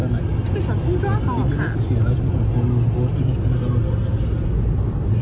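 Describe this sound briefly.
Steady low road and engine rumble heard inside a car cabin at highway speed, with faint talk in the background.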